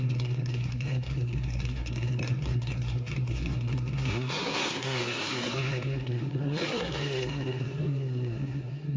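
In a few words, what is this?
car engine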